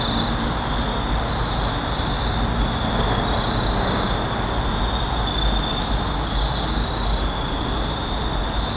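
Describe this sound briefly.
Woodland ambience: a steady high-pitched insect chorus, with small chirps repeating over it, above a constant low rumble.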